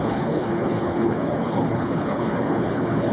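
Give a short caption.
Steady supermarket background noise, with a faint murmur of voices in it.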